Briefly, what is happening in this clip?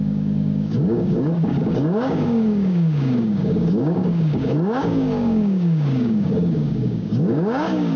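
Lamborghini Huracán Performante's 5.2-litre V10 free-revved while parked. It gives a run of quick blips, each climbing and falling straight back.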